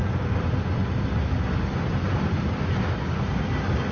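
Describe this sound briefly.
Steady low rumble of a moving car heard from inside the cabin, with engine and road noise on a rain-wet road.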